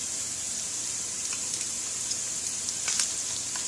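SPAM slices and shallots sizzling steadily in hot oil in a frying pan, with a few faint crackles in the second half.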